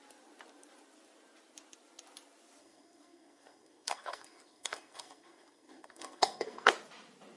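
Small sharp clicks and taps from handling multimeter test probes and their leads against the tabletop and the capacitor terminals, in a few short clusters, the loudest pair about six seconds in.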